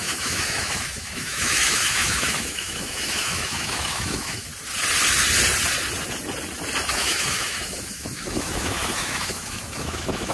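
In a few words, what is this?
skis on snow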